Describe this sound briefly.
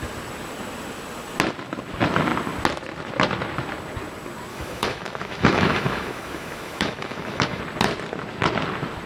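Aerial fireworks shells bursting overhead: about ten sharp bangs at irregular intervals, some trailed by crackling, with softer booms between.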